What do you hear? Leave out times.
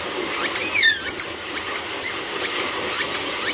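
Pomeranian puppies at play giving rapid high-pitched squeaks.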